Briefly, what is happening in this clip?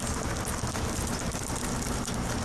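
A rabbit chewing a lemongrass stalk: rapid, crisp crunching clicks over a low, steady background hum.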